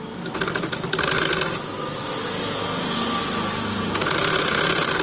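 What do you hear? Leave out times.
Sewing machine stitching piping onto a neckline.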